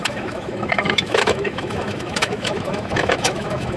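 Irregular sharp clicks and knocks from bricklaying work: a steel trowel and bricks knocking against the wall. The loudest cluster comes about a second in.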